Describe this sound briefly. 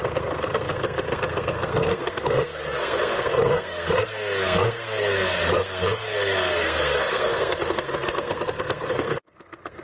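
Two-stroke crossmoped engine, with its exhaust restrictor plug pulled, idling and revved in a series of quick blips, each rising in pitch and falling back to idle.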